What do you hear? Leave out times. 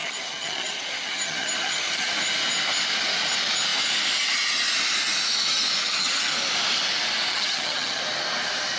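Steam locomotives PB15 448 and AC16 221A passing at walking pace: a steady hiss of escaping steam over the rumble of wheels and rods.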